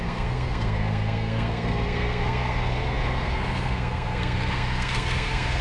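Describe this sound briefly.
A 4x4's engine pulling away and driving a muddy forest trail.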